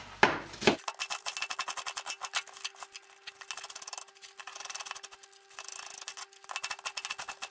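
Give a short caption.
Kitchen knife chopping white cabbage on a cutting board.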